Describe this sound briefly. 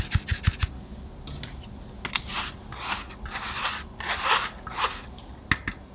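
Fine-mesh metal sieve sifting flour.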